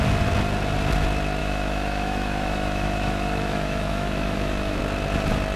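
Small FPV drone's electric motors and propellers running with a steady whine that wavers slightly in pitch.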